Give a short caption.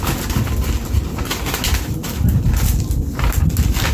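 Plastic-wrapped craft packages and paper gift bags crinkling and rustling as they are handled and packed, with irregular soft bumps throughout.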